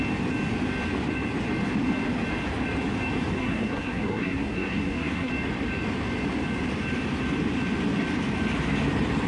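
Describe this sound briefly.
Freight train passing at speed: the steady rumble and clickety-clack of autorack cars rolling over the rails.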